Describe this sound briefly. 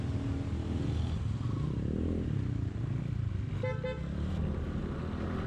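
Motorcycle engine running as the bike pulls away and speeds up.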